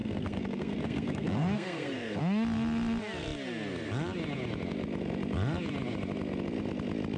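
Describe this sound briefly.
Two Stihl chainsaws with aftermarket mufflers, an MS 500i with a Barkbox exhaust and an MS 462 with a Buckshot exhaust, running at idle.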